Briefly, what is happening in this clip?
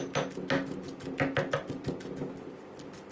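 Granite pestle pounding in a granite mortar, mashing soft salted eggs into a chilli paste.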